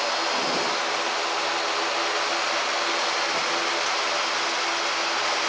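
ATR 72-600's Pratt & Whitney PW127 turboprop engines and propellers running at low taxi power, heard inside the cockpit: a steady rushing noise under a steady low propeller hum.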